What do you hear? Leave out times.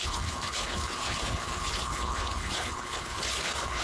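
Plastic crinkling and rustling in irregular bursts as a black plastic courier pouch is handled and torn open, over a steady electrical hum.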